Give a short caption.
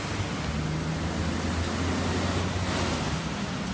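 Busy street traffic: a steady roar of passing vehicles.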